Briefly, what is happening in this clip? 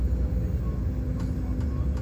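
Cabin noise aboard an Embraer E195 airliner: the steady rumble of its General Electric CF34 turbofan engines and the airflow, with a steady hum and a few faint clicks.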